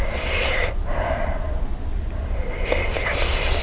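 A woman taking two long, noisy breaths about three seconds apart, mouth open, with her mouth burning from an extremely hot chili chip. A steady low hum runs underneath.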